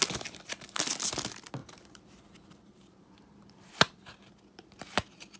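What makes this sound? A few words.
foil wrapper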